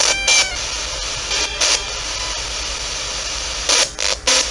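Spirit box sweeping through radio stations: steady static hiss broken by short, choppy bursts of radio sound, two near the start, one just before two seconds and three in quick succession about four seconds in.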